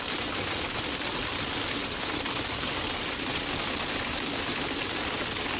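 Hail pelting down hard: a loud, dense rattle of countless rapid impacts that starts abruptly a moment in and keeps up evenly.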